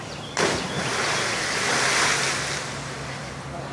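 A person plunging into the river: a sudden splash about half a second in, then about two seconds of churning, spraying water that swells and dies away.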